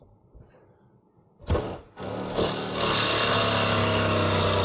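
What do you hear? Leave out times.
A cordless jigsaw cutting through a motorhome's roof skin to open the hole for a roof air conditioner.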